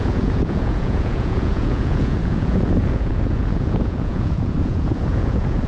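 Wind buffeting the microphone over a steady rush of open-ocean waves, heard from aboard a vessel under way.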